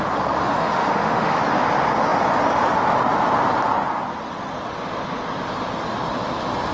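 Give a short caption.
Heavy lorries and other traffic passing on a road: tyre and engine noise swells and fades as each vehicle goes by.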